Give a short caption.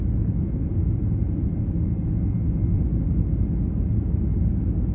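Boeing 767-300's twin turbofan engines at takeoff thrust, heard from inside the cabin over the wing: a loud, steady, low rumble through the takeoff roll and liftoff.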